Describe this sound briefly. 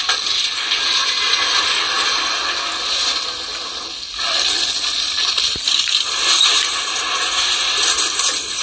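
Film soundtrack heard from a TV: steady heavy rain.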